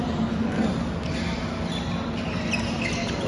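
Badminton doubles rally on an indoor court: sharp racket strikes on the shuttlecock and short shoe squeaks on the court floor, over a steady low hum and faint hall chatter.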